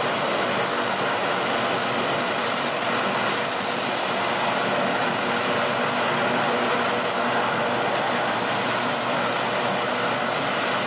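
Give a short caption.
Beechcraft Model 18's twin radial engines running at low power as the aircraft taxis, a steady, even drone with propeller noise. A steady high-pitched whine lies over it throughout.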